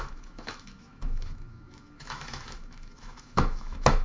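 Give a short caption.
Plastic wrapping being torn and crinkled off an Upper Deck The Cup hockey card tin, with a few sharp knocks as the tin is handled.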